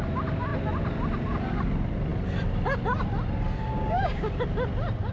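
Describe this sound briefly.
Golf cart horn honking in a tunnel.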